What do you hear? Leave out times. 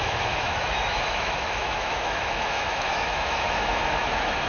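Steady stadium crowd ambience from the football-themed video slot's soundtrack: an even, unbroken crowd noise.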